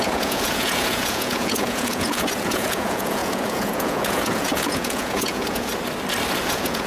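Wooden bullock cart rolling on a dirt track, its wheels and frame rattling with irregular knocks and clacks, along with the ox hooves stepping.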